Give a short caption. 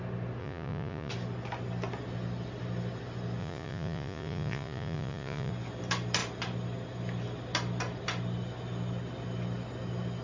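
Metal spatulas and tongs scraping and clicking against a steel rolled-ice-cream freezing plate as ice cream rolls are lifted into a paper cup.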